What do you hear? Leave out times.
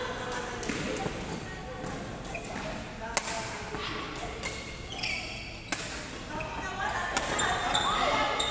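Badminton play in a sports hall: irregular sharp pops of rackets striking the shuttlecock and many short, high squeaks of court shoes on the floor, with voices carrying in the reverberant hall.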